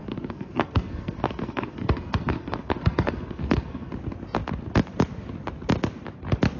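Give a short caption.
Aerial fireworks display: shell bursts going off in a continuous barrage over a steady low rumble.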